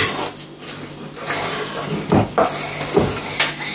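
A spoon knocking and scraping against a metal mixing bowl as thick cake batter is stirred, in a few short knocks.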